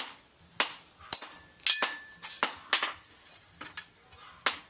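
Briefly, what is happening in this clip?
Hand hammer striking a large steel knife blank, cut from a disc-plough disc, on an anvil block.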